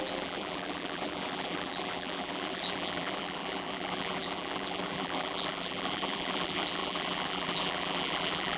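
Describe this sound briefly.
Insects chirping in short repeated trills over a quiet background hiss.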